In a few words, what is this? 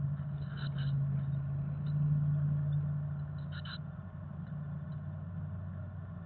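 chickadee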